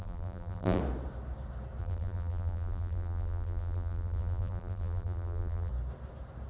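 Ford CMP Number 8 gun tractor's flathead V8 running at low speed as the truck creeps forward, a steady low rumble, with one sharp bang about half a second in. The rumble drops quieter near the end.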